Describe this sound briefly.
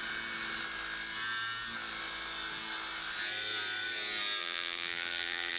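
Plasma cutter cutting through a van's steel side panel: a loud, steady hiss of the arc and air jet in several stretches, with steady hum tones underneath.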